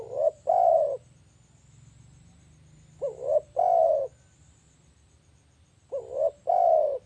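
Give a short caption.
Spotted dove cooing.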